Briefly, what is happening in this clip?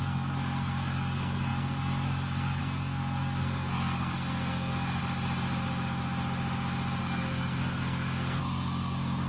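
Heavy tracked military vehicle's engine running steadily.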